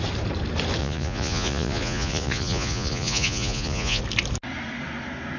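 Footsteps walking through fresh wet snow on a pavement, a run of irregular crackly steps. About four and a half seconds in it cuts to a quieter steady hiss.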